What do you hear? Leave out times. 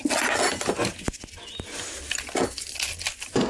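Irregular clinks and knocks of metal tools being handled on a steel bench.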